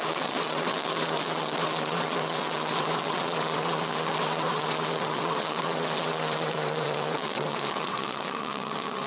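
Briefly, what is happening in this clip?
A vehicle engine running at a steady pitch under a constant rushing noise.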